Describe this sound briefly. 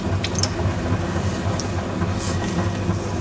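Electric potter's wheel running with a steady hum while wet hands shape spinning clay, with wet rubbing and dripping of water and slip.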